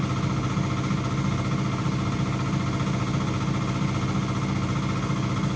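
3 kV engine-driven generator, its engine taken from an old hand tractor, running at a constant speed with a steady low drone.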